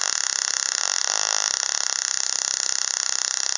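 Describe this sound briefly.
Small transistor-driven tabletop Tesla coil running, its spark discharge making a steady high-pitched hissing buzz with a fine rapid flutter, as a fingertip draws sparks from the top terminal.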